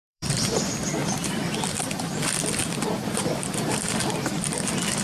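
Thin plastic bag crinkling and rustling as a baby monkey picks at it with its fingers and mouths it: a busy run of small crackles and sharp ticks that starts just after a brief silent break.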